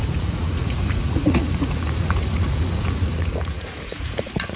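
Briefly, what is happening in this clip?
Chicken pakodi deep-frying in hot oil in a kadai: a steady sizzle, broken by a few sharp clinks as a wire spider strainer stirs the pieces and lifts them from the pan.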